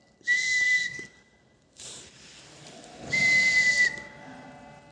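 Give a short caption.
A high, steady whistle with a hiss, in three stretches.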